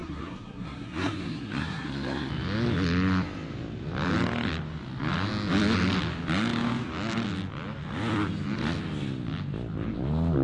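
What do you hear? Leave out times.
Dirt bike engines on a motocross track revving up and down, the pitch climbing and dropping again and again through corners and jumps.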